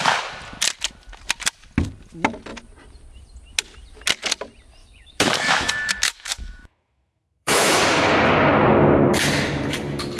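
Adler Arms HT108T 12-gauge pump-action shotgun fired once right at the start, followed by scattered metallic clicks and clacks of the pump action being worked. After a short dropout, a long, loud, even noise fills the last few seconds and slowly fades.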